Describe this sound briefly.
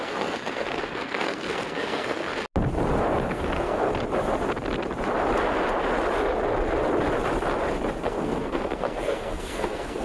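Wind buffeting the microphone on a sailboat crossing choppy water, over a steady wash of waves.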